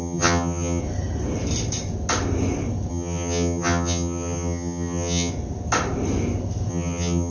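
Light clicks and clacks from a Total Gym incline trainer's glideboard and frame as crunch reps are done, the strongest coming about every a second in time with the reps, over a steady low hum.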